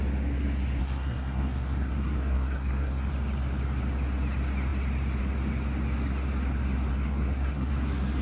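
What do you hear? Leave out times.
Steady low drone of diesel construction machinery engines running, unbroken throughout.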